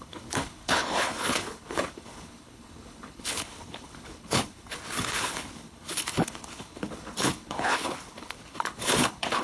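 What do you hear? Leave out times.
Thick butter slime being poked, squeezed and stretched by hand.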